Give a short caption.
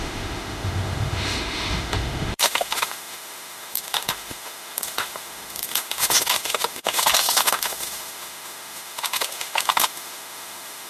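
A couple of light knocks from a lever-type shock absorber being handled in a bench vise.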